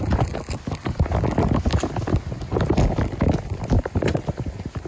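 Raindrops striking the phone right at its microphone: dense, irregular tapping and thudding, mixed with footsteps on wet concrete steps.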